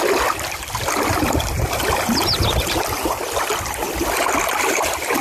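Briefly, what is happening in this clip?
Small waves lapping and splashing irregularly against the water's edge.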